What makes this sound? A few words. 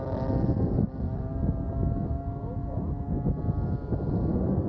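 model airplane engine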